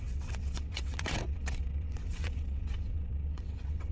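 Tarot cards being handled and drawn from a deck: a run of light clicks and rustles with one sharper snap about a second in. Under it is a steady low hum in the car cabin.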